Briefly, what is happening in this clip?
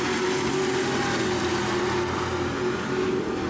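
A pack of vintage-bodied dirt-track race cars running hard around the oval. The engine pitches rise and fall as the cars lap, with no break.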